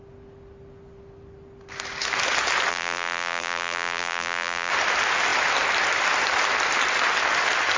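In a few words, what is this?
applause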